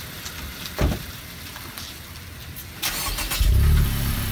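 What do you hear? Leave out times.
2019 Honda Civic Type R's 2.0-litre turbocharged four-cylinder, heard through its stock triple-outlet exhaust.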